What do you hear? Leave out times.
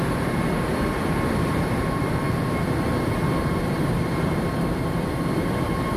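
Ship's engine room machinery running: a loud, steady rumble of engines, pumps and ventilation aboard a large container ship, with a constant high whine on top.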